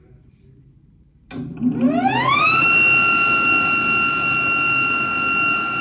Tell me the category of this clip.
Sound effects > Other mechanisms, engines, machines